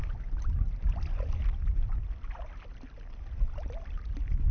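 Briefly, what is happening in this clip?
Kayak paddle strokes splashing in the water over heavy wind buffeting the microphone.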